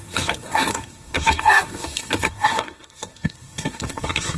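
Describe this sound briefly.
A jack being pumped to lift a golf cart's frame: a run of uneven clicks and knocks from the jack handle and the lifting cart.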